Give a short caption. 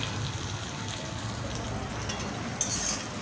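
Sliced onions sizzling in mustard oil in a kadai as they fry toward reddish-brown, with a steady faint hiss.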